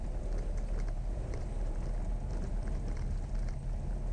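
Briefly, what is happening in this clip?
Jeep Renegade driving along at a steady pace. It makes a loud, continuous low rumble of engine and tyres under a steady hum, with occasional small ticks and rattles.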